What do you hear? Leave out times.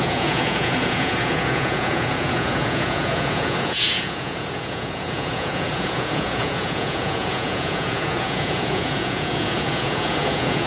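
DGM Smartfold 800SL Classic folder-gluer running at production speed, about 40,000 cartons an hour, giving a steady mechanical noise of belts and rollers.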